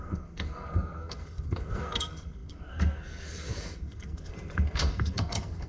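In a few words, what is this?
plumbing parts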